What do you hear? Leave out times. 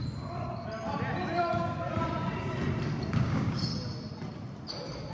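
Indoor basketball game: a basketball bouncing on the hard court floor, short high squeaks of sneakers, and players' indistinct shouts, all echoing in a large sports hall.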